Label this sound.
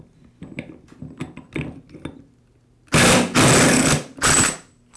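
impact driver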